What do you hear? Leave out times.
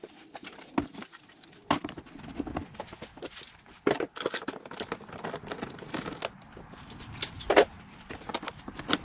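Plastic airbox housing being unclipped, worked loose and lifted out of a VW Golf Mk6's engine bay: irregular clicks, knocks and plastic rattling.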